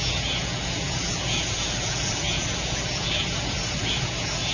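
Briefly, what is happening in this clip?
Insects buzzing steadily in a high-pitched drone.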